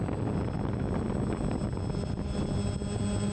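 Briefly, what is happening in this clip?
Multirotor drone's propellers and motors whirring steadily.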